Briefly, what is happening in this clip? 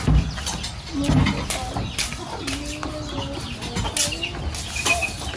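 A chicken clucking.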